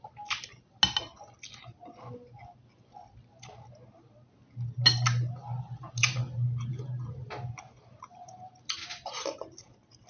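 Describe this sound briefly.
Close-up chewing and mouth sounds of a person eating fried tilapia and rice by hand, with sharp clicks and taps now and then.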